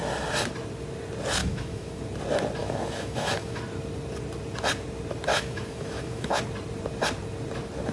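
Charcoal stick scratching on drawing paper in short, separate strokes, roughly one a second and unevenly spaced: little chisel sounds of the charcoal being worked into the page.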